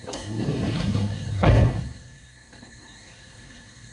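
A low scraping, sliding sound that swells over about a second, ending in one sharp knock, like a pot or utensil set down hard.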